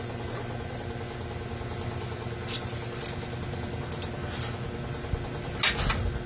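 Light clicks and ticks from hands working at a scooter's rear wheel and hub, with a few sharper metallic clicks near the end, over a steady low hum.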